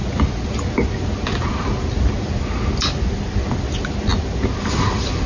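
Chewing and crunching a Marabou Non Stop, a sugar-shelled chocolate button, with scattered sharp clicks and crunches.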